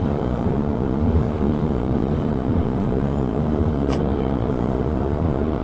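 Steady low drone of distant ship engines, the tugboats and patrol vessel under way, with a single faint click about three and a half seconds in.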